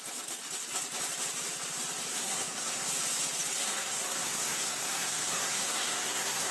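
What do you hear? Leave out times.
Small gasoline engine that has sat for a few months starting up and running.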